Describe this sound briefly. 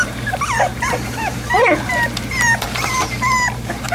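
Young boxer puppies whimpering and yipping: many short, high whines, some rising and some falling, coming in quick runs, over a steady low hum.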